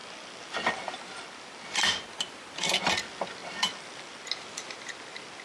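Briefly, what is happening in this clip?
Irregular clinks, clatters and scrapes of metal parts being handled: a drilled aluminium block, a steel C-clamp and an angle plate knocking on a drill press table strewn with aluminium chips.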